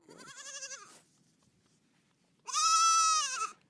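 A baby goat bleating twice: a short, quavering bleat, then a louder, longer one with a wavering pitch a couple of seconds later.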